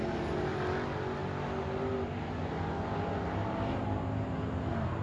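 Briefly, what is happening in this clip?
Dirt late model race cars' V8 engines running around a dirt oval, several engines heard at once, steady with small shifts in pitch.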